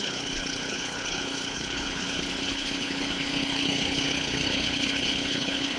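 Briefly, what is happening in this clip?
The Power Smart 22-inch two-stage snow blower's 6.5 hp single-cylinder OHV engine running steadily while the machine clears snow.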